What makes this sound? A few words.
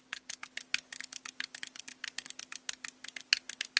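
calculator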